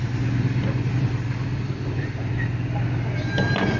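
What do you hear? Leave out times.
A steady low mechanical hum.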